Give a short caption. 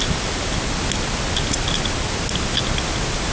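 Underwater sound: a steady faint hiss with short, sharp clicks and ticks at irregular intervals.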